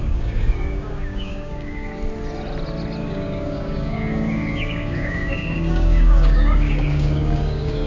St Josef, Hamm, Germany - outside the church walking in
lingering for a moment outside the church, quiet and birds over the playground across the street, while activities picking up at nearby Victoria square, sounds of the church organ from inside, I walk in through the open doors….